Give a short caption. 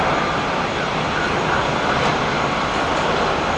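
Jet engines of a Boeing 747-400 landing.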